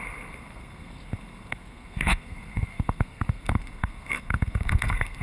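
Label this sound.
gunshot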